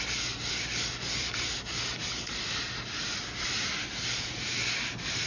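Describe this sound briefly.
Cotton shop towel rubbed back and forth over an oil-primed masonite panel wet with raw umber oil paint, evening out the paint coat in quick, even strokes.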